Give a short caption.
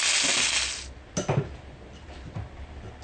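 Battered milkweed pods frying in hot oil in a pan.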